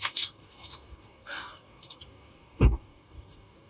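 Paper yarn labels rustling as they are handled, with a single dull thump about three seconds in.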